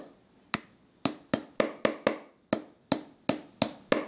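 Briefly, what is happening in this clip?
Hand tools working the leather sole of a shoe.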